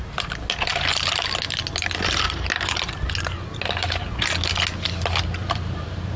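Cooked river snail shells clicking and clattering against each other and a metal tray as a fork stirs and picks through them, with crunchy crackling and many sharp clicks.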